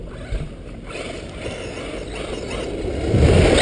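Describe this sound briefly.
Large-scale RC Baja buggy running on a dirt track.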